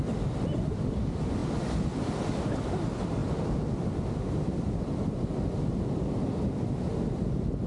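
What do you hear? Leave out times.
Wind buffeting the microphone with a heavy low rumble over the hiss of breaking, foaming surf.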